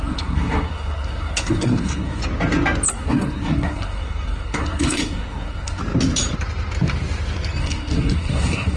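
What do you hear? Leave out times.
Metal clinks and knocks of hand tools and wheel nuts while a Toyota Hilux rear wheel is refitted: nuts threaded onto the studs and wrenches picked up and set down, over a steady low hum.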